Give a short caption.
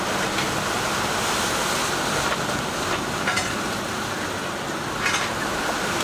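Steady rush of wind and sea around a sailing yacht under way in a rough, choppy swell, with wind buffeting the microphone.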